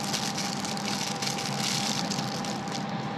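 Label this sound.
plastic wrapper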